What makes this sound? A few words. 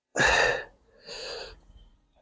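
breath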